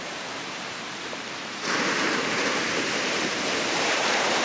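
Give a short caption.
Ocean surf breaking and washing up the beach.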